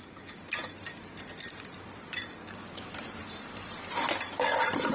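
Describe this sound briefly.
Cordless electric screwdriver backing out the screws that hold a speaker amplifier's board and panel.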